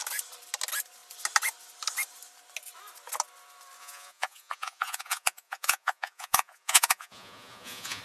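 Knocks, clicks and clacks of a vise, plywood panels and wooden boards being handled on a workbench. The taps are scattered at first, then come in a quick irregular run about four and a half seconds in.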